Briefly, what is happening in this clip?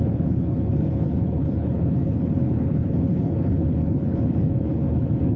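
Steady noise of an Airbus A321's jet engines and rushing airflow heard inside the cabin from a window seat over the wing as the airliner climbs after takeoff. A steady hum tone runs through it.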